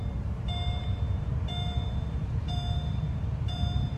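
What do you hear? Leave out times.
Mercedes-Benz cabin warning chime.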